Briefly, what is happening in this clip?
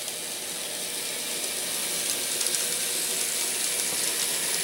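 N scale model train running on the track: a steady hiss and whir of the small locomotive motors and metal wheels on the rails.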